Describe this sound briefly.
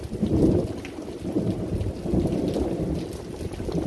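Rainstorm: rain falling, with faint drop ticks, under a low rumble that swells and fades.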